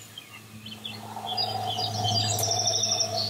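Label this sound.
exhale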